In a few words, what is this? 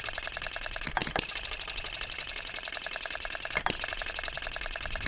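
model engine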